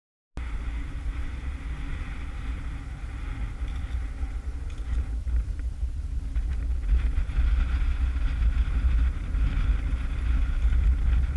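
Wind buffeting the microphone outdoors on a snowfield: a steady, rough low rumble that starts suddenly just under half a second in and cuts off abruptly near the end.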